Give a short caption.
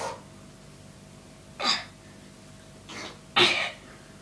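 A boy's gasping breaths of exertion during handstand push-ups, about seven short, sharp breaths at uneven intervals.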